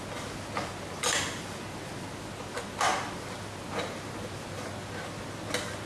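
Hand tools working the carburetor mounting bolts on a petrol RC buggy: scattered small metal clicks and taps of a hex driver against bolts and metal parts, the sharpest a double click about a second in and a single one near three seconds in.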